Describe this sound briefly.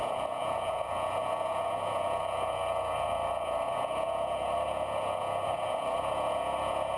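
Off-road vehicle engine running as it drives over a sandy dirt trail.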